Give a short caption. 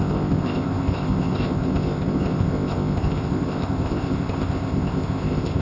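Steady low rumble of wind buffeting and road vibration picked up by a handlebar-mounted GoPro Hero 2 on a moving bicycle, with a few faint clicks from bumps.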